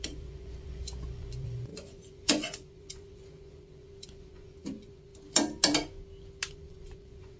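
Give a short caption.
Metal tongs scraping and clicking against a saucepan while lifting boiled chicken pieces out of the water, with a few sharp clinks spread through. A faint steady hum runs underneath.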